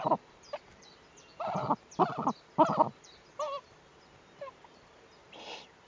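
Eurasian eagle-owl at the nest giving a string of short, loud calls, three of them about half a second apart in the middle, followed by a short hiss near the end. Faint high songbird chirps come and go in the background.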